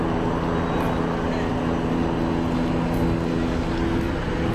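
A large engine running steadily: an even drone at one fixed pitch, with a rushing noise over it.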